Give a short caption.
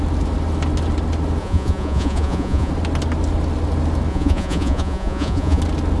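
A car driving at about 60 km/h in rain, heard from inside the cabin with the windows closed. A steady low drone of engine and road runs throughout.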